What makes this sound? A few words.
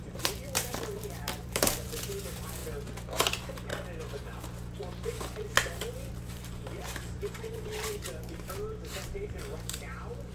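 card pack wrapper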